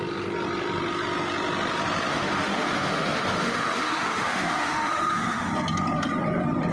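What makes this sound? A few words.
tractor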